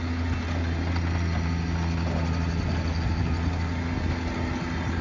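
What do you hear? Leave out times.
Bobcat MT85 stand-on mini track loader's diesel engine running with a steady low hum while the machine is driven about.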